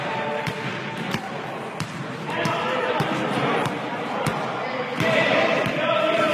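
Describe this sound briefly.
A basketball bouncing on a hardwood gym floor: a string of sharp, irregular thuds, with players' voices and calls mixed in.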